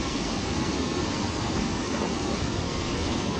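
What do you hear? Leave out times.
Ocean surf breaking on a rocky shoreline, heard as a steady rushing wash of waves.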